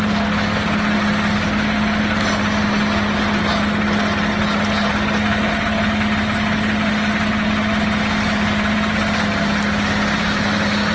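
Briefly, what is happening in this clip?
Bobcat 323J mini excavator's small diesel engine running at a steady speed with an even hum, while its hydraulic boom and bucket are worked.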